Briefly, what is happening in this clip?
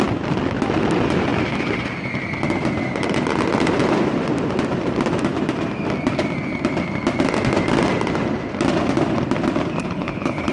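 Fireworks going off: ground fountains and aerial shells give a dense, steady crackling peppered with sharp pops.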